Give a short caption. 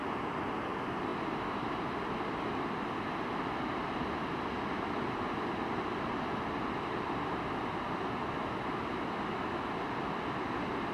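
Steady rushing noise of the flooded Skeena River running fast in high water.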